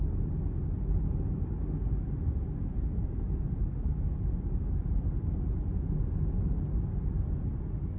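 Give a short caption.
Steady low rumble of a car's tyres and engine cruising on a wet highway, heard inside the cabin.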